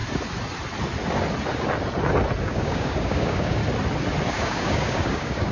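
Lake Michigan waves breaking and washing up on a sand beach, with wind buffeting the microphone in a low rumble. One wave comes in louder about two seconds in.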